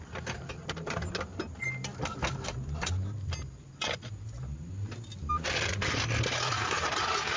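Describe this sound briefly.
Metal clicks and clanks from a floor jack and jack stands being worked under a car.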